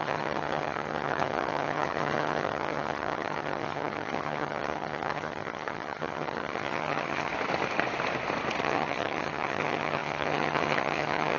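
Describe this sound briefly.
Heavy rain pouring steadily, a dense unbroken hiss of falling water.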